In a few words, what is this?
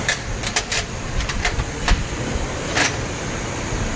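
hand tool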